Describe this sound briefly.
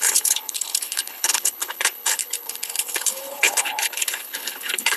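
Lionel FasTrack O-gauge track sections, plastic roadbed with metal rails, being handled and snapped together.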